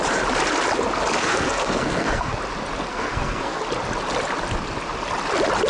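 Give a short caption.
Steady rush of a high, fast-flowing creek running past the wading angler.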